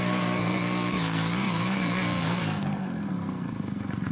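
Small engine of a CY80 garden tiller running at working speed with its rotary tines in the soil, its pitch wavering under load. About three seconds in it is throttled back and drops to a low, pulsing idle.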